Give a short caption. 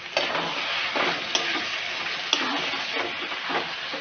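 Spatula stirring and scraping fried onions, tomatoes and ginger-garlic-chili paste around a metal kadai, over a sizzle of frying in oil.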